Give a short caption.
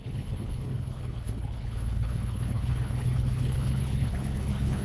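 1978 International 1700 truck's engine idling steadily.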